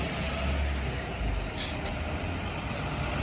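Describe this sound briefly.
School buses running, a steady low engine rumble with road noise.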